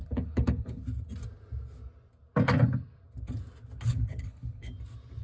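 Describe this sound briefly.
Metal sink drain parts being unscrewed and worked loose by hand under a basin: rubbing, scraping and clunking, with a few sharp knocks.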